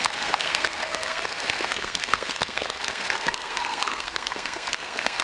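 Audience and performers applauding in a hall: a dense, steady patter of many handclaps.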